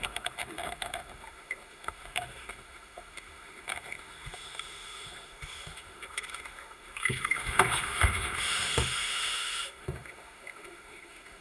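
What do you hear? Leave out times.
A scuba diver breathing underwater through a regulator, several breaths in turn.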